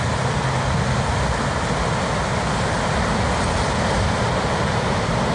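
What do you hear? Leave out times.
Ocean surf washing in over a rocky boulder shore: a steady, even rush of waves with no single standout break.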